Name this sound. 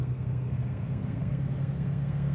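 armoured vehicle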